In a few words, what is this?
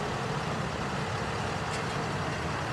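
truck engine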